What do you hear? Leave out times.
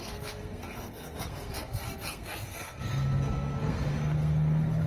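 A wooden stick scraping and rubbing on a domed metal saj griddle in a series of short strokes as flatbread is worked loose and lifted off over a wood fire.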